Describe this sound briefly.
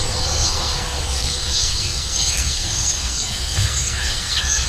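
Outdoor ambience.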